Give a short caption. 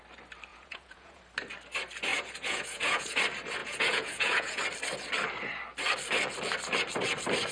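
Dark paint being scraped off the glass of a painted-over mirror with a small hand tool.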